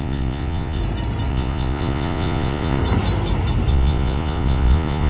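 Railroad crossing warning bell ringing in rapid, even strokes, about five a second, while the gates lift after the train has cleared. Under it is the low rumble of cars driving over the crossing.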